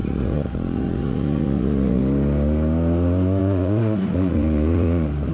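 Benelli TNT 300's parallel-twin engine accelerating under throttle: the pitch dips briefly, then climbs steadily for a few seconds. It breaks and drops back at an upshift, then runs on at a lower, steadier pitch.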